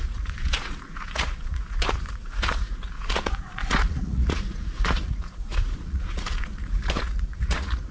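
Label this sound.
footsteps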